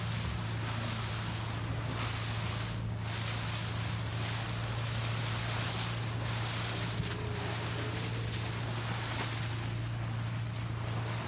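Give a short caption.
A boat's engine running with a steady low hum, under water rushing and splashing along the hull and wind buffeting the microphone.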